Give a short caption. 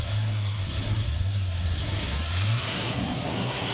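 Rock buggy engine running steadily.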